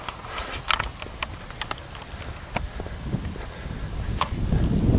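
Walking outdoors with a handheld camera: scattered light clicks and scuffs from footsteps and camera handling over a low wind rumble on the microphone. The rumble grows near the end, and the sound cuts out abruptly for an instant just before the end.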